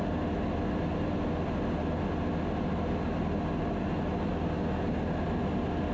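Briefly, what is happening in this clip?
Small airplane's engine and propeller running with a steady, unchanging drone, heard from inside the cabin.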